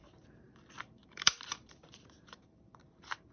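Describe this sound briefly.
Handheld corner rounder punch snapping through a paper card as its corners are rounded.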